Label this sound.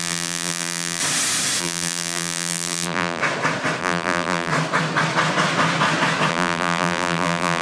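steam locomotive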